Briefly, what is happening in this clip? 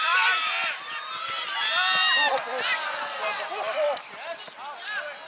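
Several people shouting and yelling at once, loud and overlapping, as a ball carrier breaks through the defence and is tackled.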